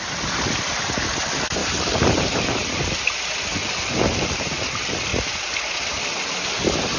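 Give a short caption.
Shallow creek trickling and gurgling between rocks, with wind buffeting the microphone in several low gusts.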